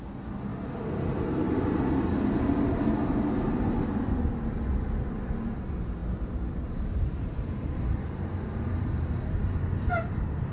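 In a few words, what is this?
traffic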